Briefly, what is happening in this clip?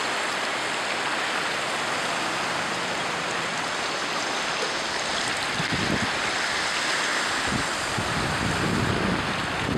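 Salzach river in flood, its swollen brown water rushing steadily past the bank wall.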